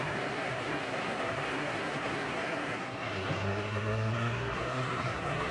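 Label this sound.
diesel engine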